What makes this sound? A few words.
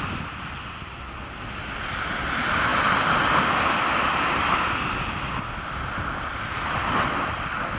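sea waves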